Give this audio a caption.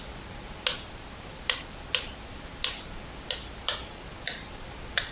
Sound effects > Objects / House appliances
TOYMisc-Blue Snowball Microphone, MCU Fidget Popper Nicholas Judy TDC
A fidget popper.